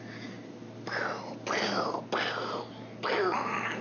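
A voice making four short, breathy vocal sounds without words, each falling in pitch.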